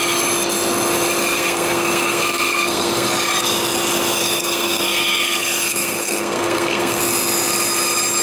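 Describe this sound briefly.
Bandsaw running with a steady hum while its narrow blade cuts a wooden block.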